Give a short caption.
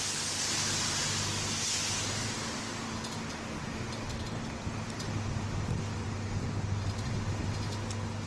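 Bus engine running with a steady low hum.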